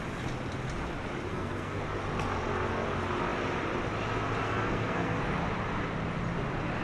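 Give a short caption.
Road traffic.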